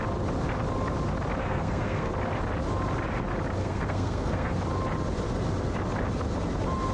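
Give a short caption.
Motorboat running at speed: a steady engine hum under heavy wind buffeting on the microphone and the rush of the wake. A thin high tone comes and goes on top.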